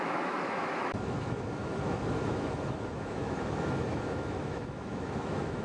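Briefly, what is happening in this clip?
Steady cabin noise in a Cessna Citation Encore jet's cockpit: the rush of airflow and turbofan engine noise, with a faint steady whine.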